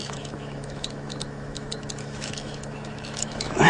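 Sparse light clicks and small water patters as a pike hooked on a jerkbait is handled and lifted at the waterline, over a steady low hum.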